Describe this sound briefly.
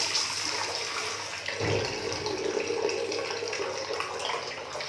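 Water from a bathroom sink's mixer tap running hard into a ceramic washbasin, turned on to show the water pressure.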